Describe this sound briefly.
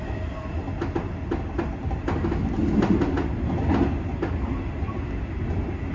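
JNR 201 series electric train running at speed, heard from the driver's cab: a steady rumble, with the clicks of wheels crossing rail joints at uneven intervals.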